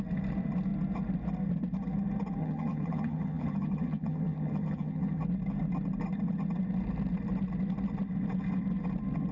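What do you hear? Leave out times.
Mitsubishi Lancer Evolution X rally car's turbocharged four-cylinder engine driven hard, heard from inside the stripped cabin, with a loud steady drone and the engine pitch rising and falling as it revs through the gears on a gravel stage.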